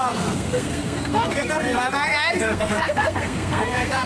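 A group of young men's voices laughing and calling out together inside a moving bus, over the steady low rumble of the bus engine.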